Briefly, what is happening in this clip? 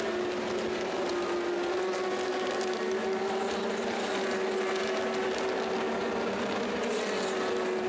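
Sports-prototype and GT race car engines running at speed on a soaked track, a steady high engine note that wavers as the cars lift and change gear.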